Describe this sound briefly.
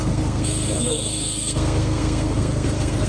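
Men's voices shouting over the steady running of motorcycle engines alongside a bullock cart race.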